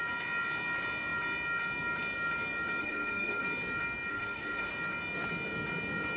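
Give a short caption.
Freight train's covered hopper cars rolling slowly past at close range, slowly getting under way again after a long stop, their steel wheels running on the rails. A steady high-pitched ringing tone lasts throughout.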